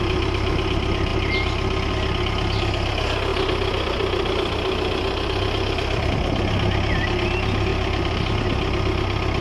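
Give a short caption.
Small motor of a homemade model tractor running steadily with an even engine-like hum as it pulls a spiked harrow through sand.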